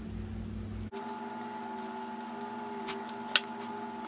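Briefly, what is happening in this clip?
Kitchen knife slicing sweet peppers on a wooden cutting board.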